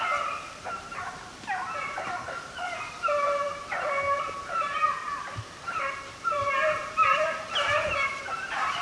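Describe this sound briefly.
A pack of beagle hounds baying and yelping steadily while running a rabbit.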